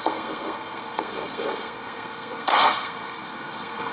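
A SmartBoard pen tapping and dragging on the interactive whiteboard's surface while a word is handwritten, heard as a few light clicks, then one loud knock about two and a half seconds in.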